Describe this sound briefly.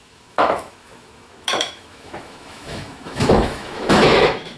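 Handling sounds of a dinner plate and a kitchen utensil: two light clinks.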